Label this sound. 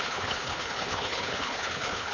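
stream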